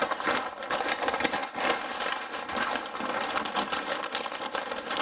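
Butcher paper crinkling and rustling in a steady run of crackles as it is folded around a brisket by hand.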